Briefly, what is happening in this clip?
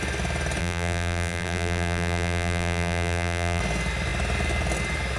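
Electric hand mixer switched on and running steadily at speed with a high motor whine, its beaters whisking egg yolks into stiffly beaten egg whites and sugar.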